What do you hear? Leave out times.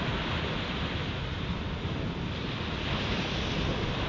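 Ocean surf breaking on a sand beach, mixed with wind buffeting the microphone: a steady rushing noise with no distinct events.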